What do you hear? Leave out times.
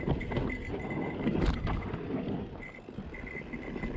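Mountain bike descending a rough dirt trail: steady tyre roll on dirt with frequent rattles and knocks from the bike over roots and rocks.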